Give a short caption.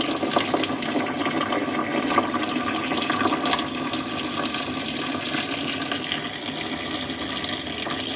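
Steady rain and running water, a continuous rushing with scattered small ticks, muffled by window glass.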